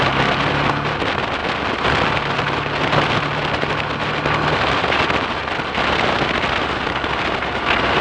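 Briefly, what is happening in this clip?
Freshly rebuilt BSA A65 Thunderbolt 650 cc parallel-twin engine running on the move, its revs climbing and falling back several times. Heavy wind rush over the microphone.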